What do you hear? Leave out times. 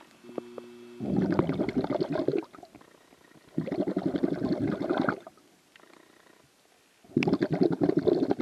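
Underwater breathing of the swimmer holding the camera.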